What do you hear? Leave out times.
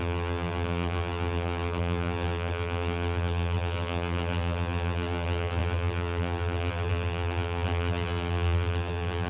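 GE-A class diesel-electric locomotive running with a steady low engine drone.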